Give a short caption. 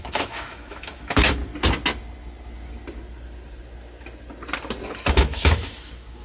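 The plastic housing of a Smith Corona PWP 3 portable word processor being shifted, lifted and turned by hand: irregular knocks and sharp clicks, with several longer rubbing swishes.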